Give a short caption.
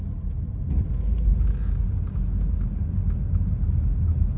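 Steady low rumble of a car driving, swelling and easing gently, with a few faint clicks.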